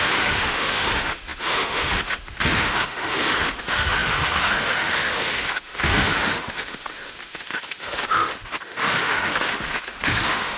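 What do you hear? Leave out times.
Skis scraping and crunching over crusted snow, in long runs of rough noise broken by short gaps.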